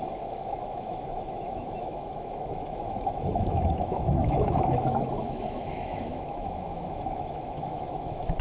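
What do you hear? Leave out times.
A scuba diver's breathing heard underwater through a camera housing: a steady low rumble of water.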